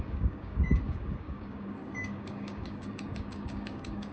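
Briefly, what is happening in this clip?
Panasonic Envio split air conditioner's indoor unit giving short high beeps as it takes commands from the remote.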